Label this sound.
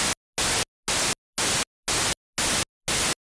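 static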